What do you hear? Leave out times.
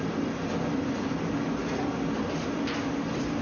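Steady machine hum, unchanging throughout.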